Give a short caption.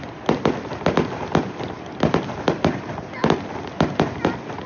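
Aerial fireworks shells bursting in rapid succession.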